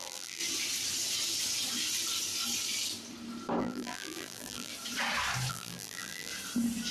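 Water running from a bathroom tap for about three seconds, then cut off suddenly. A sharp knock follows, then a short splash of water.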